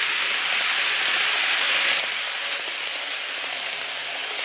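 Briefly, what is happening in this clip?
A model train of a red Seibu 9000 series set runs along the track past the microphone.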